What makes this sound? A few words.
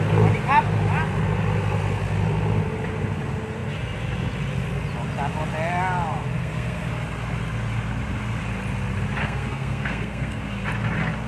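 truck engine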